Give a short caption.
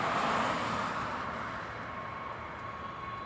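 DC-10 air tanker's three turbofan jet engines running as it taxis.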